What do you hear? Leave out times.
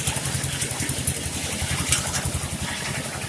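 An engine idling with a steady, rapid low pulse, most likely a moored fishing boat's engine.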